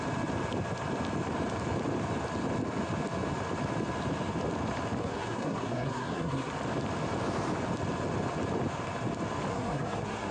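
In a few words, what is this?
electric motorbike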